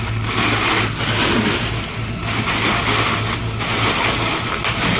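Plastic bag and cloth wrapping rustling and rubbing in irregular bursts as they are pulled off a hockey mask, with one sharp click near the end.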